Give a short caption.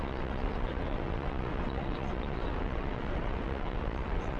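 Steady rumble with an even rushing hiss, heaviest in the bass and with a faint hum, unchanging throughout: the ferry's machinery and ventilation running while it lies in port.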